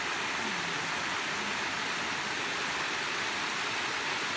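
Small stream cascade rushing steadily, an even hiss of running water.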